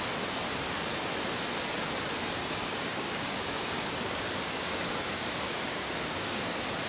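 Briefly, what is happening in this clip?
Shiraito Falls, hundreds of small falls spilling down a curved rock cliff, giving a steady, unbroken rush of falling water.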